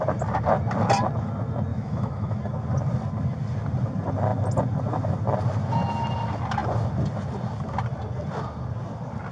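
Patrol car's engine running low and steady, heard from inside the cabin as the car is driven slowly, with scattered light clicks and rattles and a brief tone about six seconds in.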